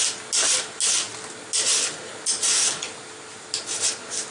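A vegetable peeler scraping down a carrot in quick repeated strokes, about two a second, shaving off very thin strips; the strokes thin out and grow fainter after about three seconds.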